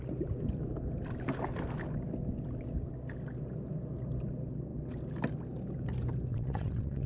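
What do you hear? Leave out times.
Steady wind and water rumble around a fishing kayak at sea, with scattered clicks and knocks as a caught fish is unhooked and held in a metal lip grip.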